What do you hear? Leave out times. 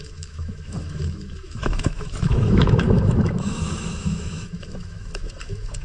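Scuba diver breathing through a regulator underwater.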